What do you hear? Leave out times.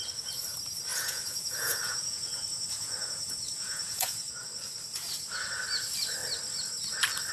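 Crickets in a steady, high, shrill chorus.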